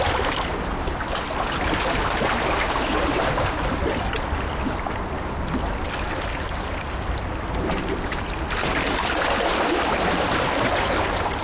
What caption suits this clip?
Baltic sea Tallinn 21.01 3
Recorded Tascam DR44WL at winter morning near baltic sea
Winter, Beach